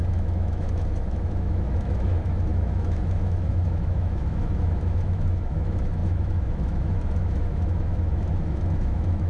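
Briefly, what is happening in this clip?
Steady low road-and-engine rumble of a motorhome on the move, heard from inside the vehicle.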